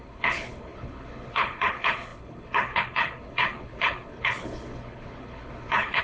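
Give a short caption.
Kitchen knife slicing mushrooms on a wooden cutting board: quick runs of three to five sharp knocks as the blade hits the board, with short pauses between runs.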